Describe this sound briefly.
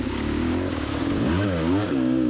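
Dual-sport motorcycle engine revving up and down over and over under load in deep mud, its pitch rising and falling.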